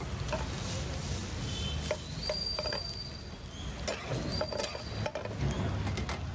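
Kebab pieces frying in a pool of melted butter in a steel pan, sizzling steadily. A metal spatula clinks sharply against the pan several times, and two short high squeaks sound near the middle over a steady low rumble.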